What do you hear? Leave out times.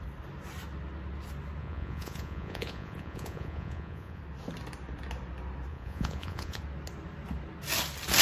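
Silicone spatula stirring and squishing soft choux dough with egg in a metal pot, with wet slaps and scrapes against the pot.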